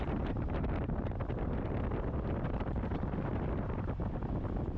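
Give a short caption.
Heavy wind buffeting the microphone: a loud, steady rumble with irregular gusting flutter.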